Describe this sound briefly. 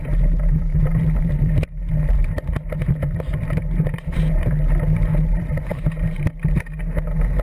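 Mountain bike in motion, heard through a camera clamped to its seat post.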